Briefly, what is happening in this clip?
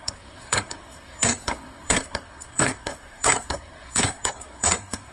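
Hammer striking a steel pin punch against a differential carrier to drive out the spider-gear cross-shaft pin.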